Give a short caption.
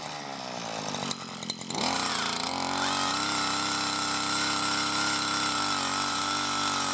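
Harbor Freight auger powerhead's two-stroke engine boring a post hole in soil.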